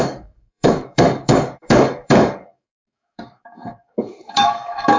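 A hammer striking pliers held against an oil pump pickup tube, driving the tube into a Chevy small-block oil pump: six quick metal-on-metal blows, a few light knocks, then two harder blows that ring near the end. The tube is not going in.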